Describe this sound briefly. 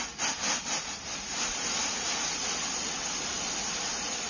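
Corn grits being winnowed in a round woven bamboo tray.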